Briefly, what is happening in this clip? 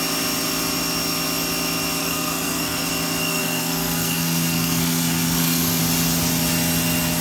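Pressure washer running steadily: a motor hum under the hiss of the spray.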